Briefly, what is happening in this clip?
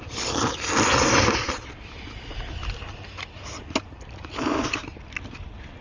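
Several people eating spicy stir-fried chicken and udon noodles.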